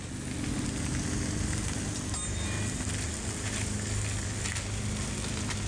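Sliced deli turkey and bacon sizzling steadily on a Blackstone flat-top griddle, with a few short scrapes and taps of a metal spatula on the steel. A lawn mower's steady low hum runs underneath.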